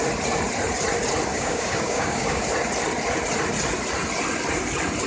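Sheet-fed offset printing press running, a steady mechanical noise without pause.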